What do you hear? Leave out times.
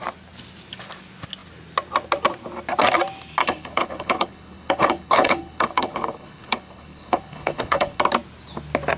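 Small steel parts clicking and clinking as the seat-post clamp is unbolted and worked off the steel rails of a coil-sprung bicycle saddle. The clicks come irregularly, in clusters.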